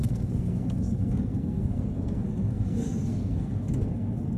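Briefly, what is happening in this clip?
Luidor-223206 minibus (Mercedes-Benz Sprinter Classic) heard from inside the cabin while driving: a steady diesel engine drone and road rumble, with a few light clicks and rattles.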